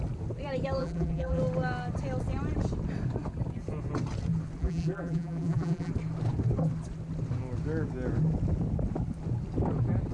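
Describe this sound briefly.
Wind buffeting the microphone aboard a small boat, a steady low rumble, with brief muffled voices now and then.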